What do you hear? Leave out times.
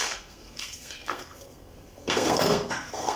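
Plastic bags of board-game pieces crinkling and rustling as hands rummage through a cardboard game box, with a few light clicks of components. The handling comes in short bursts.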